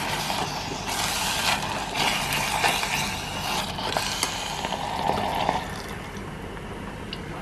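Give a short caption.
Metal spoon stirring and scraping a wet paste around a stainless steel pot, with a few sharp clinks against the pot's side.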